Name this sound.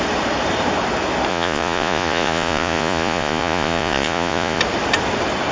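harbour ambience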